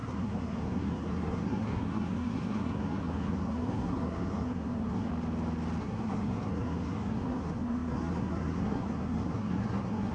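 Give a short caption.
Gyrocopter engine running steadily at low power while the aircraft taxis on a grass strip.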